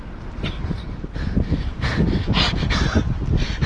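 A large catfish thrashing in a man's arms: a run of irregular slaps and thumps, loudest in the second half, as its tail strikes his face and body.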